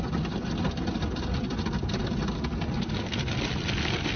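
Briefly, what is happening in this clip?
Automatic tunnel car wash heard from inside the car: a steady, heavy rumble of water and machinery on the car's body.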